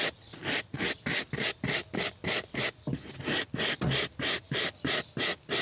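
Stiff hand brush scrubbing a car's fuzzy floor carpet in quick back-and-forth strokes, about four a second, with a brief pause about halfway, loosening the sand and dirt packed into the pile.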